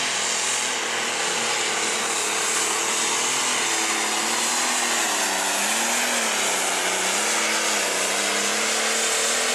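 John Deere light pro stock pulling tractor's turbocharged diesel engine running flat out under load as it drags the weight-transfer sled. The engine pitch dips and recovers a few times in the second half.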